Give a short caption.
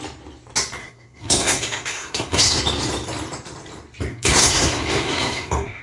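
Handfuls of metal and plastic bottle caps clattering and rattling as they are dropped into a tub, in about six separate bursts.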